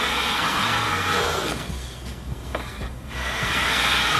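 Hand plane cutting a molding profile along a wooden board: three long push strokes, each a steady hiss of the blade shaving wood, with short breaks between them.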